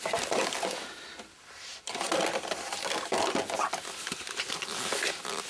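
Rustling and knocks of handling close to the microphone, as a hand reaches out and takes hold of something, with a short lull about one and a half seconds in.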